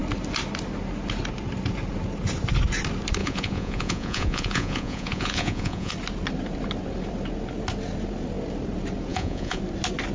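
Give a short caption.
Keys of an old, dirt-caked HP PS/2 keyboard clicking one by one as they are pressed, at an uneven pace.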